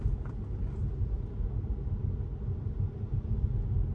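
Steady road rumble heard inside a moving Tesla's cabin: the tyres running on a wet road, with no engine note from the electric drive.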